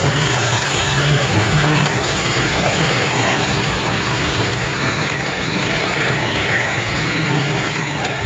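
HO scale model train running past on sectional track: a Pennline PRR T1 locomotive pulling American Beauty Broadway Limited passenger cars. Metal wheels rolling on the rails make a steady, hiss-like clatter over a low hum, with a few light clicks, the plainest about five seconds in.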